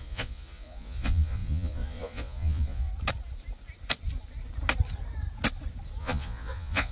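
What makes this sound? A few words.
knocking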